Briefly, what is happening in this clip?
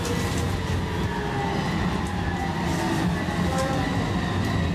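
Copenhagen Metro train heard from inside the passenger car, running with a steady rumble.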